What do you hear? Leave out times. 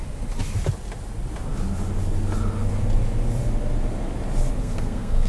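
Cabin sound of a 2018 Chevrolet Suburban's 5.3-litre V8 driving slowly: a steady low rumble with a deeper engine hum that swells and fades a few times.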